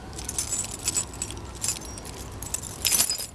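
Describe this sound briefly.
Irregular metallic jingling and clinking, like a bunch of keys being handled, with a few knocks.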